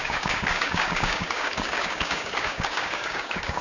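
An audience applauding: many hands clapping together in a steady, even patter.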